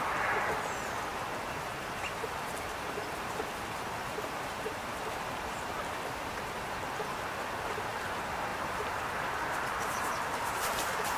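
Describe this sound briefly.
A dove and California quail pecking seed off a wooden picnic table, a few scattered light clicks over a steady outdoor background hiss, with a few faint high chirps.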